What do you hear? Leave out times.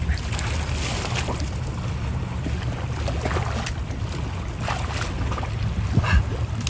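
Kayak paddles dipping and splashing in the water at irregular strokes, over a steady low rumble of wind on the microphone.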